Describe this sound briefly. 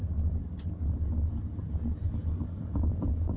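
Steady low rumble of a car driving on city streets, engine and tyre noise heard from inside the cabin.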